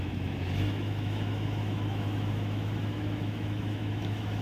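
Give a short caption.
A fire engine's pump engine runs steadily, driving water through a hose onto a burning car.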